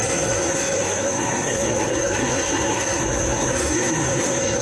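A steady buzzing hum with a thin high whine above it, even in level throughout.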